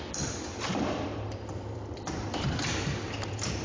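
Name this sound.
knife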